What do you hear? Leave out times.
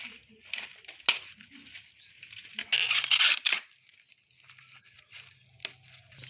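Green husks being torn off fresh corn cobs by hand: crisp ripping and rustling of the leaves with a few sharp snaps.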